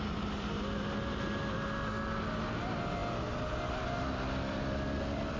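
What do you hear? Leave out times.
Motorcycle at road speed heard from the rider's seat.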